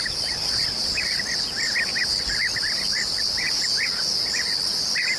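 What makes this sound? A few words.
insects and birds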